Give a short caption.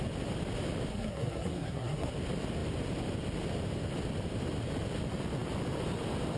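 Onboard sound of a 2008 Subaru Impreza 2.5i at speed: a loud, steady, dense rumble of engine, tyre and wind noise on the car-mounted camera's microphone, with no distinct engine note standing out.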